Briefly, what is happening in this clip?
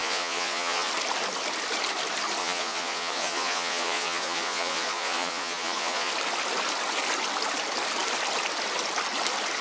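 Steady, even rushing of flowing river water, unchanging throughout.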